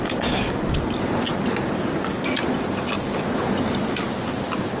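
A person chewing food close to the microphone, with scattered short, sharp wet clicks and smacks from the mouth.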